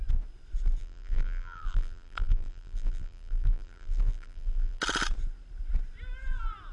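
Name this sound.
airsoft gun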